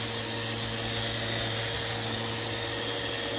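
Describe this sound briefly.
Festool Rotex RO 150 random-orbit sander running steadily at reduced speed, sanding a clear acrylic block with fine 1200-grit abrasive.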